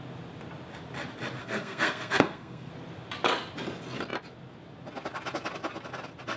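Wood being scraped and rubbed by hand at a picture frame's miter joint while the old spline remnants are cleaned off: a few separate strokes, then a quicker run of short strokes in the second half.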